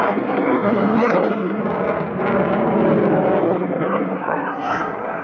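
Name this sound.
jet aircraft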